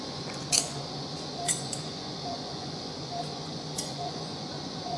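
Operating-room sounds: a faint, regular beep from the anaesthesia monitor a little more often than once a second, over a steady equipment hum. Three sharp metal clicks of surgical instruments, about one, two and four seconds in.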